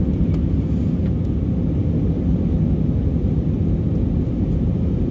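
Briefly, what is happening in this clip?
Airliner cabin noise heard from a passenger seat: a steady low rumble of engines and rushing air, with a faint steady hum above it.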